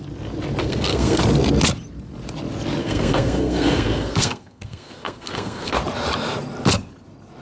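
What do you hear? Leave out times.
A pneumatic coil roofing nailer firing single nails through steel valley metal into the roof deck.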